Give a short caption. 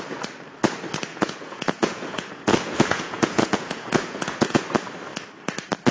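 Display fireworks firing in a rapid, near-continuous barrage of launches and bursting shells with crackle.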